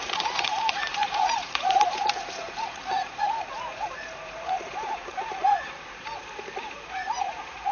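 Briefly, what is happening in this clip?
A flock of tundra swans calling continuously, many soft, bugling honks overlapping.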